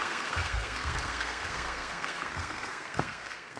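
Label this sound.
applause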